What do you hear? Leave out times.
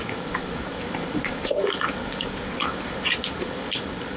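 Close-miked chewing of a mouthful of watermelon punch, heard as scattered wet clicks and smacks.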